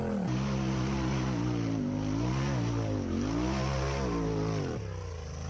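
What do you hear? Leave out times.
Off-road side-by-side and rock buggy engines revving up and down over and over under load as they climb rocky ledges and dirt trails, in several short clips cut together.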